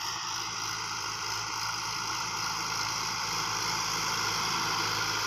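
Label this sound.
tractor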